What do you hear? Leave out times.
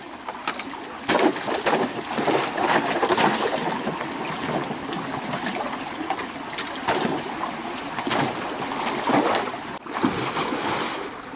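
Water splashing and sloshing in irregular bursts over a steady trickle of running water.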